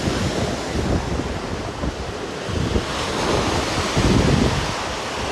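Ocean surf breaking on the rocky shore below, with wind buffeting the microphone in gusts.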